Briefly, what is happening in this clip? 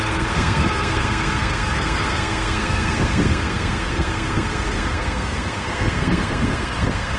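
An engine idling steadily.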